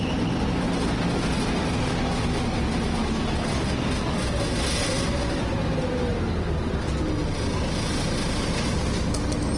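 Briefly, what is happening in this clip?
Cabin noise of a Volvo B7LA Wright Eclipse Fusion articulated bus on the move: a steady low engine and road rumble whose pitch drifts up and down, with faint, short high-pitched squeals coming and going.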